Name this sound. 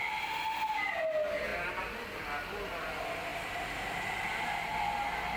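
vehicle engine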